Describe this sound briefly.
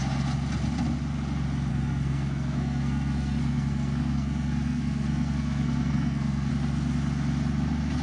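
Heavy construction machine's diesel engine running at a steady, even speed.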